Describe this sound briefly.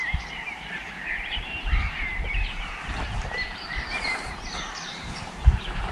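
Several small birds singing and chirping, short whistled notes and trills.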